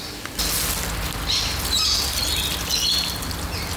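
Water running in a steady low rush that starts suddenly about half a second in, from a garden tap or a watering can pouring onto plants. Birds chirp over it.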